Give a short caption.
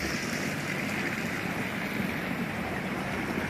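Steady splashing of thin streams of water pouring from overhead tubes into a tarpaulin fish tank.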